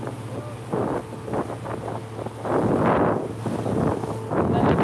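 Wind buffeting a phone microphone aboard a motorboat running through choppy water, in gusts about every two seconds, with water splashing and a steady low engine hum beneath.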